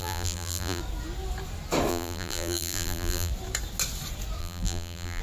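A steel spoon clinking against steel plates as curry is ladled out and served, a few sharp clinks with a short scrape.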